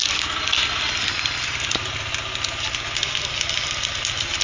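Wood cooking fire crackling under a pot of fish soup: a few sharp pops, the loudest about three-quarters of a second in, among faint crackles over a low steady rumble.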